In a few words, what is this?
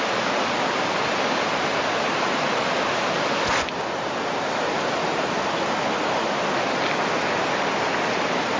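river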